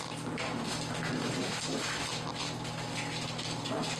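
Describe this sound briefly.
Mexican Hairless (Xoloitzcuintle) puppies play-fighting: quick patter and scrabbling of their claws on a wooden floor.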